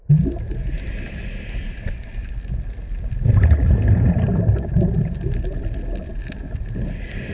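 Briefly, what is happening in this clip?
Scuba diver's breathing through a regulator heard underwater: a short hissing inhale.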